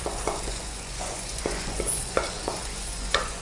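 Dried fish, shallots and curry leaves frying in a wok, a low steady sizzle with scattered light ticks as a wooden spatula stirs the pan.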